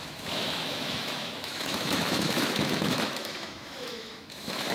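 Crinkling and crackling of a balloon being inflated with an air pump, over a steady hiss.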